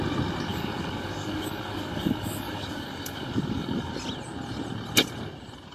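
Kubota M6040SU tractor's diesel engine running steadily as it pulls a plough through the soil, growing fainter as the tractor moves away. A single sharp click about two-thirds of the way through.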